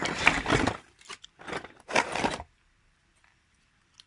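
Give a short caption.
Hand rummaging through a cardboard box of rusty old iron pieces and wood scraps.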